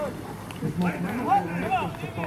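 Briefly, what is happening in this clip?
Overlapping voices of spectators calling and chattering from the bank as a two-man racing canoe is paddled hard past, with paddle strokes splashing in the water.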